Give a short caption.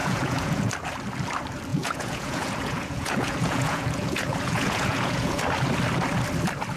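A motorboat's engine running slowly with a steady low hum as it keeps pace with a swimmer. Water splashes from front-crawl strokes close alongside.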